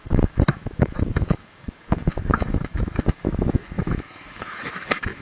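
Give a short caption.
Irregular knocks, thumps and rustles of a handheld camera being jostled and handled while on the move.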